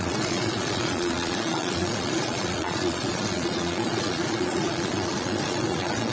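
Thick fish curry simmering and sizzling softly in a nonstick frying pan as its sauce reduces to oil. A plastic spatula stirs it gently, with a couple of faint scrapes. A steady low hum runs underneath.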